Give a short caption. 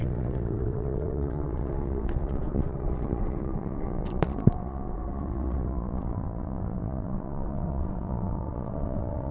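Cabin sound of a Mercedes-Benz O405N2 city bus running at motorway speed: the steady rumble of its OM447hLA six-cylinder diesel and the road, with whining drivetrain tones that drift up and down in pitch.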